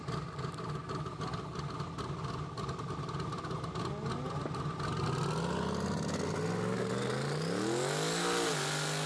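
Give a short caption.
Mustang Cobra and twin-turbo Camaro street racing.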